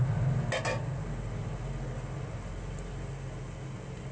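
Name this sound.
cooking utensil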